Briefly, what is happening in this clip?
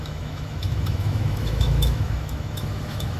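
Scattered small clicks and taps of a smartphone's circuit board and plastic housing being handled and fitted together.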